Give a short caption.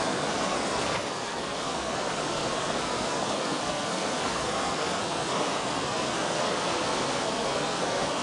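A river in flood, fast floodwater rushing and churning around a stone bridge pier. It makes a loud, steady rushing noise.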